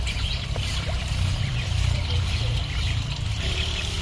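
Ducklings dabbling and paddling in shallow muddy water, a faint trickling splash, over a steady low rumble.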